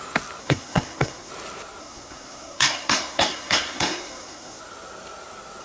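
Sharp knocks in two quick runs, four strikes and then five more after a short pause, about three strikes a second. A faint steady high tone sounds underneath.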